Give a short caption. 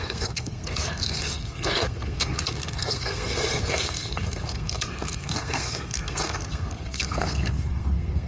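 Close crunching and chewing of crispy deep-fried chicken feet, many sharp crackles as the bones and skin are bitten through.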